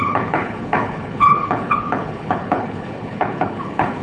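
Chalk writing digits on a chalkboard: a quick, irregular run of sharp taps as the chalk strikes the board, several of them followed by brief high squeaks.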